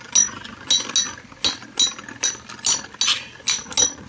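Two Beyblade spinning tops clashing in a plastic stadium, giving sharp metallic clinks about two or three times a second.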